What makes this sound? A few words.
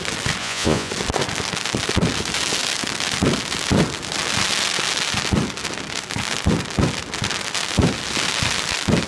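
fireworks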